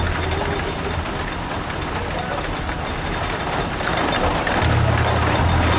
Anholt Skole, Danmark - Rain shower
The recording was made inside, under a window, and documents the varied intensity of a heavy rain shower. It was made using a Zoom Q2HD on a tripod.